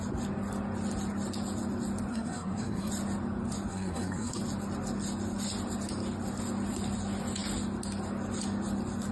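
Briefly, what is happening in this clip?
A small blade scratching lines into a bar of dry soap: a continuous scratchy scraping dotted with tiny crackling clicks, over a steady low hum.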